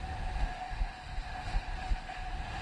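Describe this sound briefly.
A moving motorcycle.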